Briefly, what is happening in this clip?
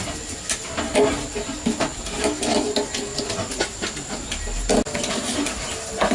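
Plastic sink drain fittings and a corrugated drain hose being handled and pushed together, giving scattered small clicks, knocks and plastic creaks.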